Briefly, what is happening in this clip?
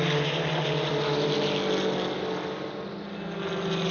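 Race cars passing at speed one after another, about eight in turn, each engine's pitch dropping as it goes by.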